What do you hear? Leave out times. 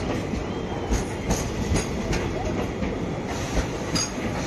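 Goods train's freight wagons rolling past close by, the wheels clattering in a steady run of knocks over the rail joints.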